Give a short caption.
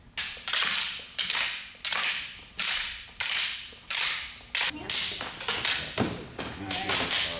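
Rattan fighting sticks striking in full-contact sparring between fighters in padded armour and helmets.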